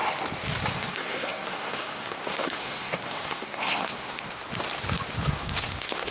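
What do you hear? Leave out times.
Several people's footsteps crunching over dead branches and forest-floor litter, with frequent irregular snaps and cracks of twigs underfoot.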